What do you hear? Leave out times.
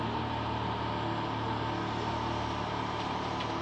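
Komatsu PC200 long-arm excavator's six-cylinder diesel engine running smoothly and steadily as the arm lifts the bucket, a constant hum with a thin higher tone over it.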